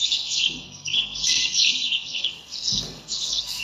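House sparrows chirping, a rapid run of short chirps in bunches with brief gaps.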